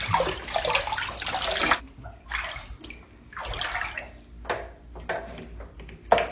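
Bathtub water sloshing and splashing as a toy kayak is pushed through it by hand; after about two seconds it drops to quieter, uneven lapping.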